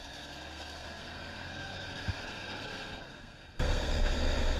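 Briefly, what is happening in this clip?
Deutz-Fahr tractor engine working, its pitch rising and falling.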